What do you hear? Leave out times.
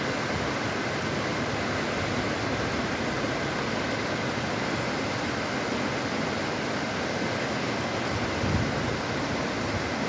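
Whitewater of a fast, rocky mountain stream rushing over boulders: a steady, even rushing noise that never changes.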